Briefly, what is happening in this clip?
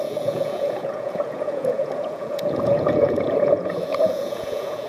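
Slow, rhythmic breathing of the person filming underwater, with water gurgling.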